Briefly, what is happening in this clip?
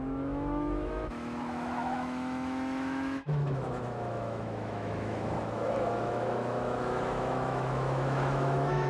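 Car engine revving hard under acceleration and shifting up through the gears.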